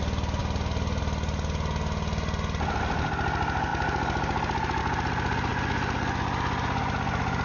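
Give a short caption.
Single-cylinder diesel engine of a công nông farm vehicle running hard under load as it pulls through deep mud: a steady, fast knocking chug.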